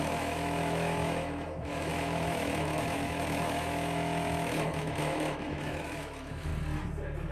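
Deep, bass-heavy hip-hop beat played loud through four 12-inch Cerwin-Vega loudspeakers, with sustained low bass notes and no vocal. The lowest bass grows heavier near the end.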